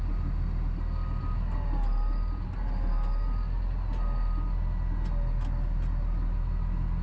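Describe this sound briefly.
Diesel engine of a CAT D6 crawler dozer running steadily, heard from inside the cab while the machine is driven.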